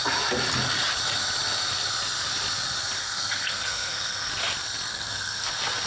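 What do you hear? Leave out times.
Deep-frying oil sizzling steadily around akara bean fritters in a pan.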